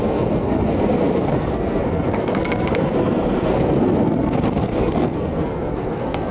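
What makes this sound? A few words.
wind noise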